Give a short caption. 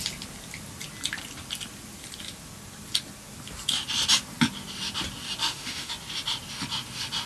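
Long-haired Chihuahua panting softly while begging for a treat, in two bouts of breathy hiss. Faint scattered clicks run throughout.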